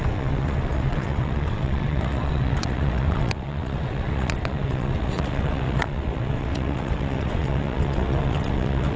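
Steady low rumble of trucks and road traffic, with a few light clicks in the middle seconds.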